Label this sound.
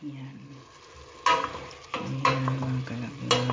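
stirring pot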